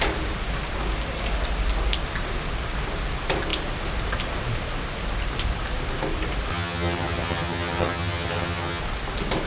under porch of the office
the city, the country & me: july 18, 2012
99 facet of rain
Berlin, Germany, July 2012